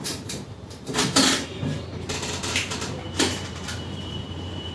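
A few sharp knocks and clatters, the loudest about one and a half seconds in. A steady low hum and a faint high steady whine come in after two to three seconds.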